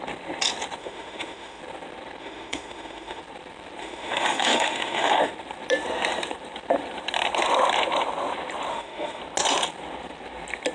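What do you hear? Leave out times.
Handling noise close to the microphone.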